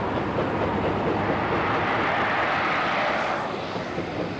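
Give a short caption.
Zillertalbahn narrow-gauge train passing close.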